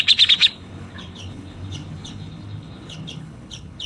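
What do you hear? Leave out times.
Captive grey-cheeked bulbul (cucak jenggot) singing.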